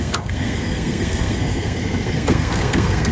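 A cast net splashing down onto the river's surface, over a steady low rumble.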